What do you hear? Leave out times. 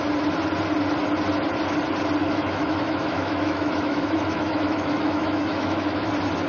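KLTM60 mist cannon running, its fan blowing a steady jet of water mist: an even rushing noise with a constant hum underneath.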